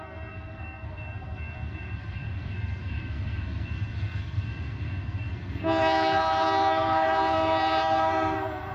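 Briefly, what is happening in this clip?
Three BNSF GE Dash 9 diesel locomotives sound their multi-chime air horn in the long, long, short, long grade-crossing warning, with the diesel engines rumbling underneath.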